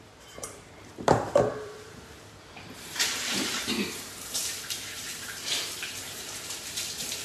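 Two sharp knocks about a second in, then a kitchen tap running into a sink from about two and a half seconds in, the stream splashing unevenly as hands are washed under it.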